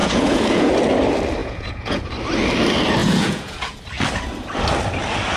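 Electric RC buggy driving over dirt and gravel: the motor runs and the tyres scrabble across the ground. There is a sharp thump about two and a half seconds in and lighter knocks around it.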